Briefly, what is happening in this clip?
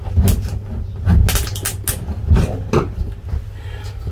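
Small hooked metal pick scraping and clicking in the aluminium track of a roof tent's base as debris is dug out: irregular sharp clicks of metal on metal.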